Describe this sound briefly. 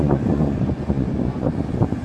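SDLG hydraulic crawler excavator's diesel engine running under load while it digs, with irregular knocks and clunks throughout.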